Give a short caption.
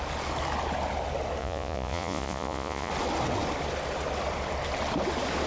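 Small waves lapping and splashing at the shore, over a steady low hum of a boat motor running out on the water.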